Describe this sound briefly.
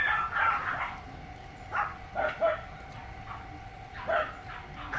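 A crate of young dachshund puppies whimpering and yipping, with many short high cries overlapping in quick clusters.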